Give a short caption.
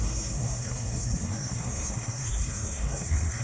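Steady high-pitched insect chorus from the summer woods, with a low rumble underneath.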